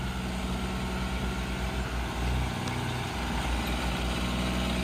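Diesel tractor engines running at low speed as the tractors creep forward, a steady low drone that grows gradually louder as they come closer.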